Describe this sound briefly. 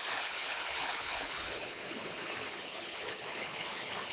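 Hose-fed handheld gas torch burning with a steady hiss as its flame singes beef hooves on a grill.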